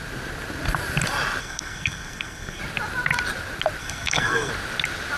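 Water sloshing and lapping against a camera held at the sea surface, with scattered short splashes and knocks, the loudest about four seconds in.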